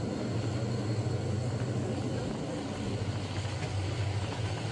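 Steady running noise of a diesel-hauled Thai passenger train heard inside a third-class carriage: a constant low engine hum under an even rumble of the moving train.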